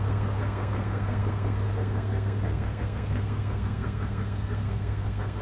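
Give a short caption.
Brienz Rothorn Bahn rack-railway train working uphill.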